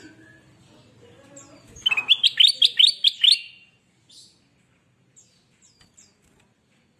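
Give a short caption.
Caged ruby-throated bulbul (kutilang emas) calling and singing.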